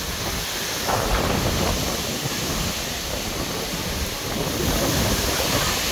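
Heavy storm rain pouring down in strong wind, with the wind buffeting the microphone as a low rumble. The noise is steady and grows a little louder about a second in.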